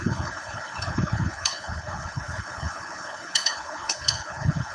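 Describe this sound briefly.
A metal spoon scraping and clinking against glass bowls as chopped onion and tomato are tipped out, with irregular sharp clinks and soft bumps of the bowls being handled, over steady background noise.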